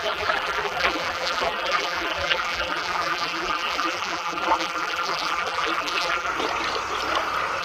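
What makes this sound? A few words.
faucet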